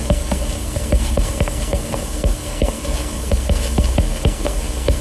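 Stylus tip tapping on a tablet's glass screen while handwriting: a faint, irregular run of short clicks, about three or four a second.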